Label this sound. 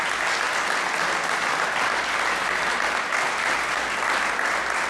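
applause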